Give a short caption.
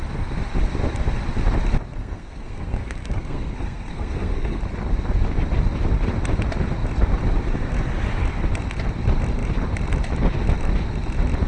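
Steady wind buffeting the microphone of a camera riding on a moving bicycle, a deep rushing noise.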